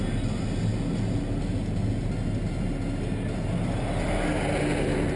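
Engine and road noise of a vehicle heard from inside its cabin while driving slowly in traffic: a steady low rumble.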